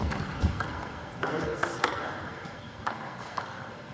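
Table tennis ball being struck back and forth in a short rally, heard as about eight quiet, sharp clicks of the celluloid ball on the bats and the table, unevenly spaced, with a few low thumps in the first second.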